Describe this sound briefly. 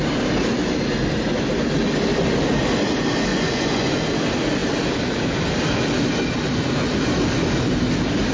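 Double-stack container train's well cars rolling past close by: a steady, loud noise of steel wheels running on the rails and the cars rattling.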